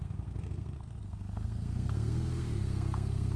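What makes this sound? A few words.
motorcycle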